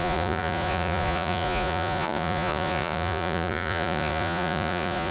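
A screen spline roller pressing screen mesh and spline into an aluminium window-screen frame's groove, with small scraping ticks and two sharp clicks about two and three seconds in. A steady hum from a small electric desk fan runs underneath.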